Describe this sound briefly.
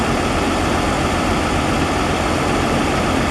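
Jet engines of an Airbus A321 climbing away after takeoff, heard as a steady, even rumble and hiss that holds at one level.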